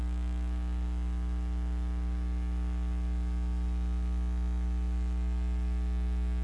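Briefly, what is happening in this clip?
Steady electrical mains hum with a buzzy stack of higher overtones over a faint even hiss.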